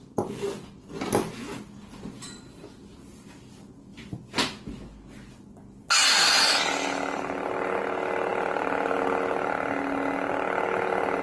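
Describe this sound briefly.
Metal parts of a lightsaber hilt clicking and knocking as they are handled and taken apart.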